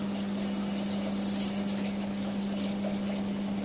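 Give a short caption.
Marine aquarium's pumps and water circulation running: a steady low hum over an even rush of moving water.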